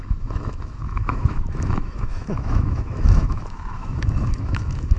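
Skis sliding over packed snow, with rumbling wind noise on the body-worn camera's microphone and a few short knocks.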